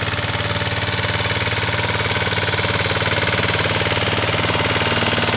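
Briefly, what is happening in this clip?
Mahindra Yuvraj 215 tractor's single-cylinder diesel engine running steadily with a fast, even thudding beat while pulling a disc harrow under load; it grows somewhat louder as the tractor draws near.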